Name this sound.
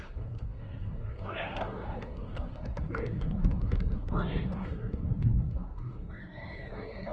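baseball bat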